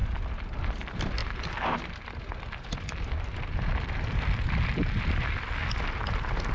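Wind buffeting the action camera's microphone over the crunch of knobby mountain-bike tyres rolling fast on a dirt and gravel trail, with scattered sharp clicks and rattles.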